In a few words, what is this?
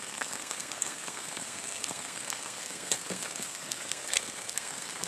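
rain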